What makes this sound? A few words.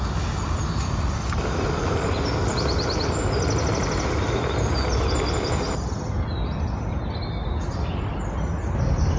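cooking pot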